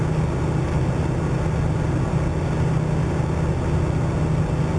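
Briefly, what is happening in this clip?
Steady low engine drone with an even rushing hiss over it, unchanging in pitch and level.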